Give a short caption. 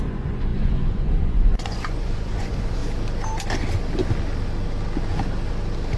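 Car driving slowly.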